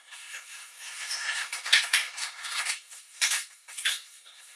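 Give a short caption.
Clamps being undone and a straight edge handled on a steel VW sliding-door panel: a run of sharp clicks and taps with scraping in between.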